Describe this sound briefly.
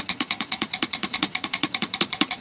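A pair of Klein pliers worked rapidly open and shut.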